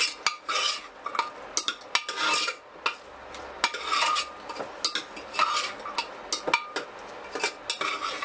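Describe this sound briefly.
A ladle stirring chopped vegetables in a masala inside a metal pressure cooker, with irregular scraping strokes and clinks against the pot's side.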